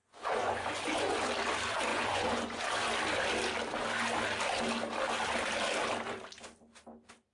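Water from a tap running into a bathtub. It starts suddenly, gushes steadily with a low hum underneath for about six seconds, then dies away into a few last trickles.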